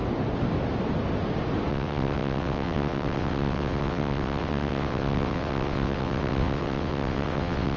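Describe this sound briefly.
Steady rush of falling and cascading water from a waterfall.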